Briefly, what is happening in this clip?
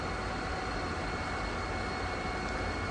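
Steady low hum of reef-aquarium pumps and circulating water, with a faint, steady high whine above it.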